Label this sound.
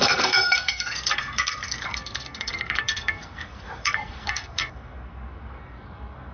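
glass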